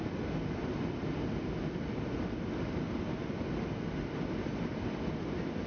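Steady in-flight cabin noise of a Boeing 737-700 on approach: a low, even rumble of its CFM56-7 engines and the rushing airflow, heard from a window seat over the wing.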